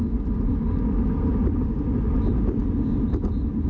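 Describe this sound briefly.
Wind buffeting the microphone of a camera mounted on a road bike riding at race speed in a group. It makes a loud, steady rumble, with a thin steady whine running under it.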